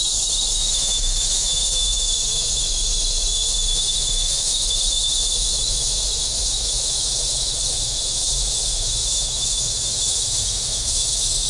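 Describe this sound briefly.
A long, steady hiss of breath blown out through pursed lips, like air slowly leaving a punctured tyre. It is one slow, controlled exhalation drawn out for almost half a minute, fading gradually.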